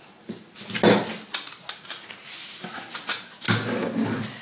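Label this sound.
brayer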